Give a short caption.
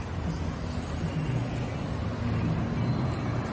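Traffic on a busy city road.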